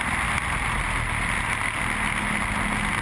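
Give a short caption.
Briggs & Stratton Animal single-cylinder four-stroke kart engine running hard at racing speed, a steady unbroken engine note heard onboard.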